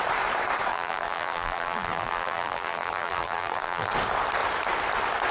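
Large audience applauding steadily after a speech: a dense, unbroken clapping.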